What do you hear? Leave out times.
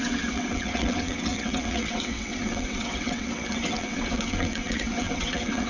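Steady running and trickling water in a planted aquarium, the sound of its filter or pump circulation, with a few faint clicks.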